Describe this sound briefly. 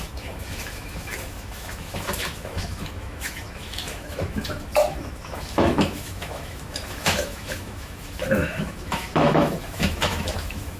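Eating by hand: wet smacking and chewing, with fingers scooping and squashing curry-soaked rice and tapping against metal platters, in irregular short clicks and smacks.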